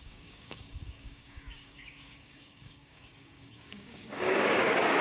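Insects shrilling steadily in one high, even tone. About four seconds in, this cuts off and a much louder, noisy rushing hubbub takes over.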